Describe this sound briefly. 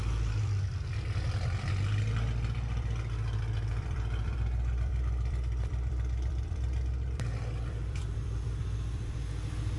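Car engine running with a steady deep rumble.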